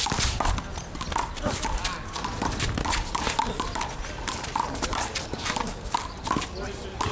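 Rubber handball being slapped by hand and smacking off a concrete wall in a one-wall handball rally, with sneakers scuffing and pattering on the concrete court. Many sharp knocks come at uneven intervals.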